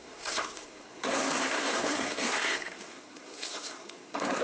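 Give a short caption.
Hand-cranked, belt-driven forge blower spun in three short spurts.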